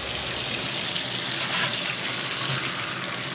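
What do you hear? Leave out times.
Eggs sizzling in a hot frying pan with bacon.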